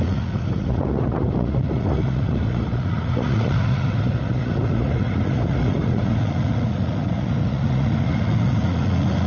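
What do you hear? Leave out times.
BMP-1 tracked infantry fighting vehicle driving past, its UTD-20 V6 diesel engine running under load over the rumble of its tracks.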